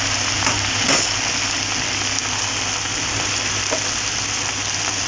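Pan of onion, green chillies and fresh spinach sizzling steadily on the stove, the heaped spinach leaves starting to steam and wilt. A couple of faint ticks about a second in.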